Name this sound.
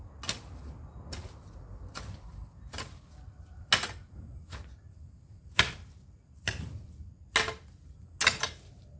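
hoe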